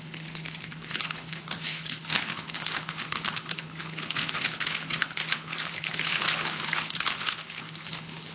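A clear plastic cake-mix bag crinkling and rustling as it is shaken and squeezed to sprinkle dry cake mix over a baking dish. The crackle is irregular and continuous, over a steady low hum.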